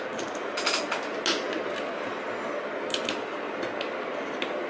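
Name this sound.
screwdriver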